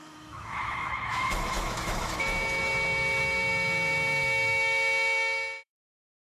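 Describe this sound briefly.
Several vehicle horns blaring together as one held chord.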